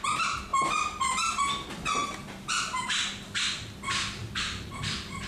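A dog chewing a squeaky toy: a quick run of short, high-pitched squeaks, about two to three a second.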